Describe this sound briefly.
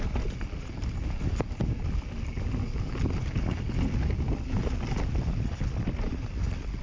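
Mountain bike riding fast down a dirt forest trail: wind buffeting the camera microphone and the tyres rumbling over the ground, with frequent sharp clicks and rattles from the bike over the bumps.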